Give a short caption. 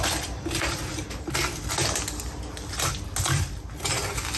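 Boning knife cutting and seaming through a beef hindquarter on a wooden block.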